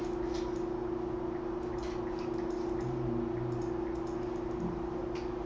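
A steady hum under faint, scattered computer mouse clicks and keyboard taps.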